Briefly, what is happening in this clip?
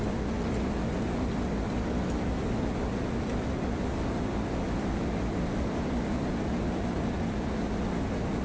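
Ship's engine-room machinery running.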